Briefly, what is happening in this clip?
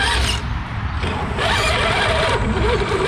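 Redcat Gen8 scale RC crawler's electric motor and gearbox whining in short, irregular blips of throttle, with the tyres scrabbling and scraping on rock and wood as it climbs.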